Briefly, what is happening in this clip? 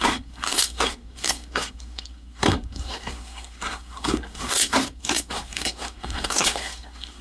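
Thick, puffy clay slime being stretched, squished and pressed by hand, giving many irregular sticky pops and crackles.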